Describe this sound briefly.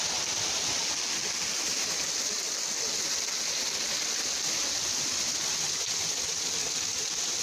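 Steady rush of a forest stream splashing and cascading over rocks.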